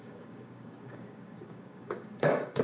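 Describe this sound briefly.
Stainless-steel coffee carafe clunking against a countertop as a toddler handles it, about eight separate knocks.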